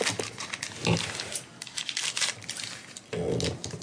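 Black foil blind-bag pouch being crinkled and torn open by hand, an irregular crackling.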